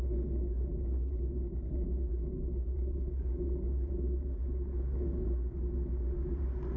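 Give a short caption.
Steady rumble of wind buffeting a bike-mounted microphone, with tyre noise from a bicycle rolling downhill at speed.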